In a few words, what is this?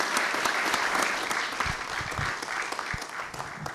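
applause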